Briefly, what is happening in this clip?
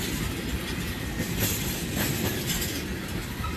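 Freight cars rolling past close by, with a steady rumble and the clatter of wheels over the rail joints.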